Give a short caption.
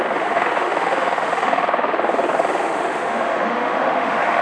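A single-engine Eurocopter AS350 Écureuil-type helicopter lifting off and flying past, its turbine and rotor noise loud and steady with a sweeping, shifting pitch as it passes.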